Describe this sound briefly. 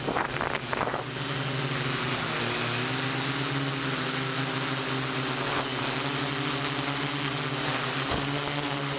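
Multirotor drone's electric motors and propellers running close to the microphone: a steady buzzing hum whose pitch wavers as the motors adjust speed, mixed with wind noise on the microphone.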